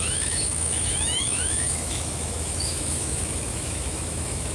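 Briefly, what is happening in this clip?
Outdoor ambience: an insect trilling steadily at a high pitch.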